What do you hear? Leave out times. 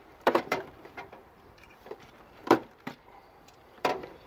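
Irregular clicks and knocks of hands handling plastic and metal parts and wiring in an engine bay.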